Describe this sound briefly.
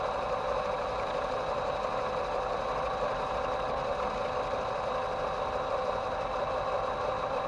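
Electric motor and gearbox of a WPL B-1 1/16-scale RC military truck whining at one steady pitch as the truck drives at constant speed, heard up close from a camera mounted on the truck.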